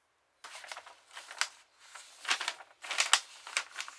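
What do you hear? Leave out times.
Loose sheets of graph paper rustling as they are lifted, leafed through and shuffled by hand, in two spells of crisp handling noise.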